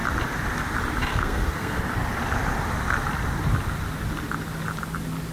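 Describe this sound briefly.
Steady wind and rolling noise from a bicycle being ridden along a sidewalk, with light irregular clicks and rattles from the bike.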